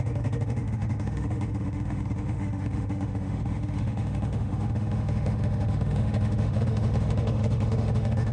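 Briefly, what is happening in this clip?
Yamaha 250 hp OX66 V6 two-stroke outboard running steadily on a test stand with its top cowling off, so the engine is heard bare.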